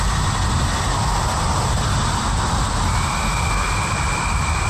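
Outdoor creekside ambience: a steady low rumble under a constant high insect drone, with a thin steady high tone that starts about three seconds in and holds.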